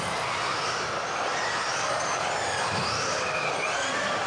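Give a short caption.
Several electric RC off-road race cars with modified-class brushless motors whining around the track, many high pitches rising and falling over one another as they accelerate and brake.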